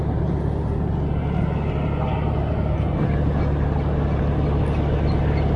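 Steady low engine drone over a haze of wind and water noise.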